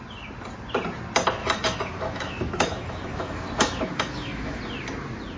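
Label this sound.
hand tool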